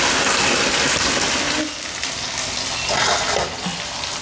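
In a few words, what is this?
cooking pan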